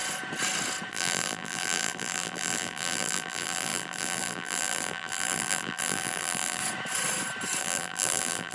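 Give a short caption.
Lathe gouge cutting into a large wooden blank spinning on a wood lathe: a steady rasping hiss of wood being cut, with a steady whine underneath.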